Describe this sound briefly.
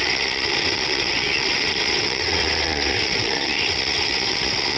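Outdoor ambience.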